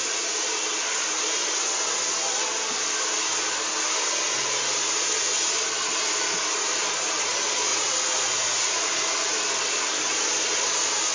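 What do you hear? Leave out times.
Handheld hair dryer running steadily, blowing air as it dries a person's hair.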